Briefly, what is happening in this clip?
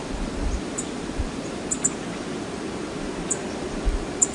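Steady outdoor wind-and-water noise from a windy shoreline with choppy water.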